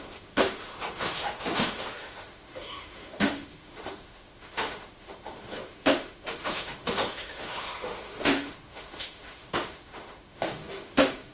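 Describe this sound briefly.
Thin plastic popcorn bags crinkling and rustling in short, irregular bursts as they are handled and packed.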